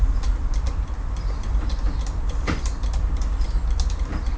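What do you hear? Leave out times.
Small irregular clicks and taps from fingers handling a Suzuki GS500's twin carburettor bank.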